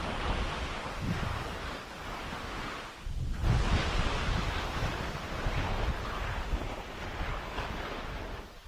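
Skis running and turning down a steep couloir of heavy, soft spring snow, the bases and edges hissing and scraping through the slush, mixed with wind rushing over the microphone at speed. The rush eases briefly about three seconds in and again near the end.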